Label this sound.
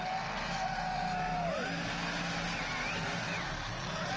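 truck engine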